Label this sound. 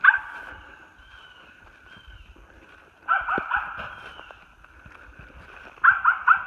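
animal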